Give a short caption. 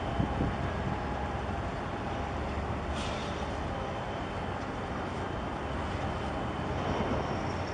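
Steady low rumble from a large cargo ship's engine as the ship passes close by.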